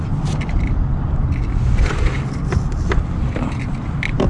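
Scattered knocks, clicks and scrapes of gear being handled on a fishing kayak over a low, steady rumble, with a sharper knock near the end.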